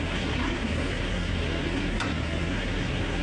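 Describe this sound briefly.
Mini excavator's diesel engine running steadily while it digs.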